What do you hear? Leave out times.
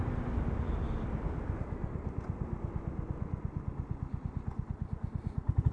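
Royal Enfield Hunter 350's single-cylinder engine being ridden.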